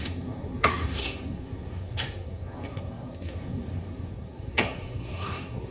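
A spoon scraping and clinking against a mixing bowl and baking tray while scooping scone dough into mounds, with three sharp clinks spread through among quieter scrapes.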